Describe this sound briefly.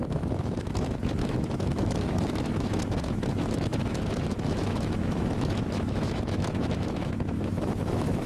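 Touring motorcycle cruising at road speed: heavy wind buffeting on the microphone over the engine's steady low running.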